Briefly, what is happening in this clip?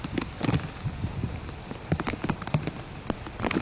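Heavy rain pelting down: a continuous loud hiss broken by many irregular sharp hits of drops striking nearby.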